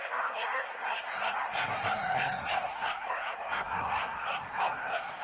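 A pack of hunting dogs yelping and baying together, many high calls overlapping.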